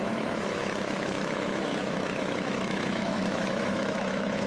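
Engines of several mini stock pickup race trucks running at speed around an oval track, a steady, loud, unbroken drone.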